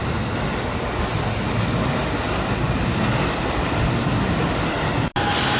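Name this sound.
train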